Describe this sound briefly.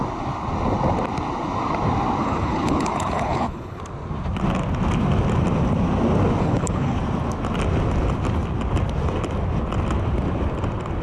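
Storm wind buffeting the microphone over breaking ocean surf, a loud, steady rumbling roar.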